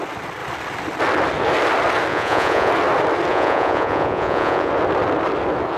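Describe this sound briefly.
Wind rushing over the microphone of a moving motorbike.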